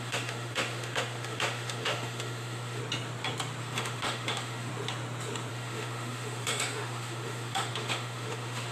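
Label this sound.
spoon stirring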